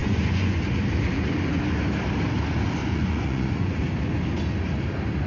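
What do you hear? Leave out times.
Freight cars of a long mixed freight train (covered hoppers and tank cars) rolling past close by: a loud, steady rumble of steel wheels on rail, broken by a few sharp clanks.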